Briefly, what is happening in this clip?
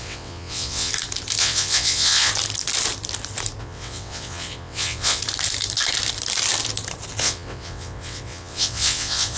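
Bowman baseball card pack wrappers being torn open and crinkled by hand, in irregular bursts of tearing and rustling with short pauses between.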